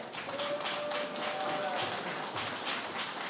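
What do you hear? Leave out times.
Audience applauding, a dense patter of claps, with faint voices talking underneath.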